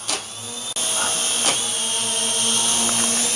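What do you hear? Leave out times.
YD-718 RC helicopter in flight: its small electric motors and twin side rotors give a steady high whine over a lower hum, wavering slightly in pitch.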